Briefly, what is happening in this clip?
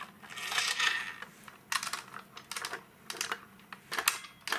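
Toy vehicles rolling on a concrete floor, a running scrape with a faint wavering whine, broken by scattered clicks and knocks as the plastic toys and small wooden logs are handled.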